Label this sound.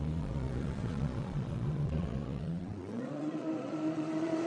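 race car engine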